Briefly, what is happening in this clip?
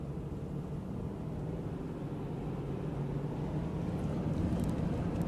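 Inside a moving car: a steady low hum of engine and road noise that grows gradually louder.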